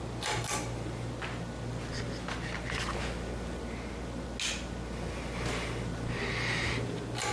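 Ceiling fan running with a low, steady hum, broken by a few sharp clicks: two about half a second in, one near the middle and two near the end.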